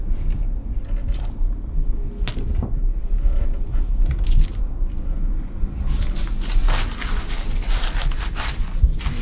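Aluminium foil crinkling and crackling as it is handled, with scattered small crinkles and clicks at first and a dense, continuous run of crinkling over the last few seconds, over a steady low hum.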